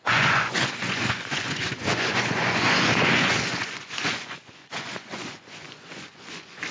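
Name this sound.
footsteps and rustling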